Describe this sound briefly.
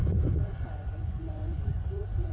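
Giant-scale electric RC Chinook tandem-rotor helicopter flying past, its two rotors beating steadily.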